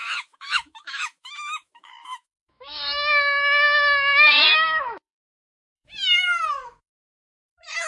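Domestic cat meowing three times: a long drawn-out meow, a short falling one, and another long meow that drops in pitch at its end. Before it, a rapid series of about seven short, high calls.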